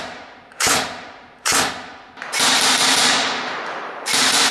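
Phylax MK18 airsoft electric rifle firing: three single shots a little under a second apart, then two short full-auto bursts. Each report trails off in a long echo.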